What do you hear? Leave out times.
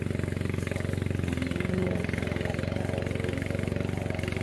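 Engine of a Vigorun VTC55090 remote-controlled tracked mower running steadily under load as it cuts through long grass, growing slightly louder as it drives closer.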